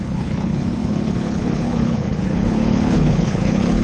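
Engine of a small winged sprint car running on a dirt track, getting louder over the second half as it comes closer, with a couple of brief dips in pitch.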